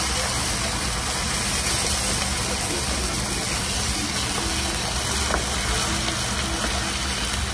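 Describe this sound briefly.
Fish in coconut-milk sauce simmering in a skillet: a steady bubbling hiss.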